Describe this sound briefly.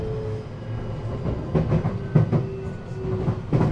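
521-series electric train running, heard from inside the motor car. The traction motor's whine slides slowly down in pitch as the train slows, over a steady rumble, with wheels clacking over rail joints several times.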